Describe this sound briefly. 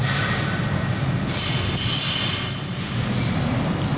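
Steady low rumble of gym room noise from the ventilation.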